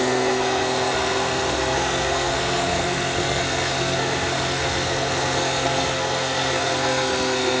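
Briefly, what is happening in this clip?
Laxton LX249 14-inch (355 mm) abrasive cut-off saw's motor running under load as its abrasive disc grinds through a 16 mm ribbed steel rebar, a steady whine with a grinding edge that wavers slightly in pitch.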